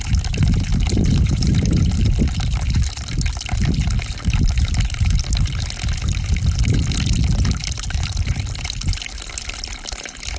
Water trickle
a little fountain i found on the camino de santiago. recording with my phone mic.
ambience, ambient, babbling, brook, bubbling, creek, daytime, drip, field-recording, flow, flowing, forest, gurgle, gurgling, liquid, meditation, meditative, nature, relaxation, relaxing, river, shallow, splash, stream, trickle, trickling, water, woodlands, woods